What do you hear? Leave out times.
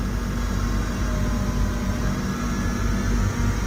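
Steady low electrical hum with a faint hiss from a desktop computer rebooting.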